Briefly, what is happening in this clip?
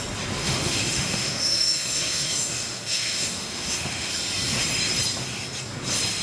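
Container freight train wagons rolling past on a curve, wheels squealing against the rails with a steady run of clacks over rail joints.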